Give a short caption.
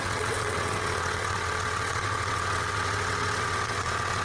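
John Deere 300B loader backhoe's diesel engine running steadily at idle, driving its newly rebuilt radial hydraulic pump. A steady higher tone sits over the low engine sound and shifts slightly a few times.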